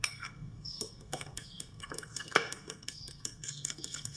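Fork beating eggs into mashed banana in a glass bowl, the tines clinking against the glass in quick, uneven clicks.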